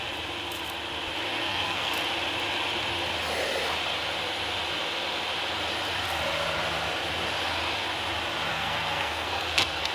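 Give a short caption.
Dyson DC40 upright vacuum cleaner running steadily with a whining motor, picking up grit and debris from hard floors with scattered sharp crackling clicks.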